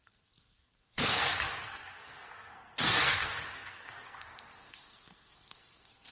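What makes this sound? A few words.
shotgun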